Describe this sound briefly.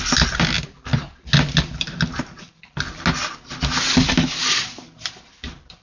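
Small plastic zip tie being threaded and pulled tight around a metal bracket on a car central-locking actuator: irregular runs of ratcheting clicks and plastic handling.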